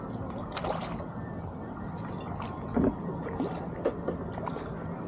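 Water lapping and trickling around a small fishing boat, with a few short, sharp knocks.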